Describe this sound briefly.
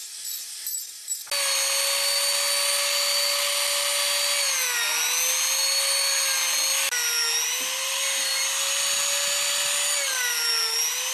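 Angle grinder with a sanding disc rubbing faintly against wood.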